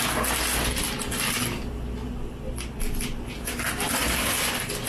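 Clear plastic bags of model-kit parts crinkling and rustling as they are handled, with light clicks of hard plastic sprues knocking together. The rustling fills the first second and a half, gives way to scattered clicks, and comes back briefly about four seconds in.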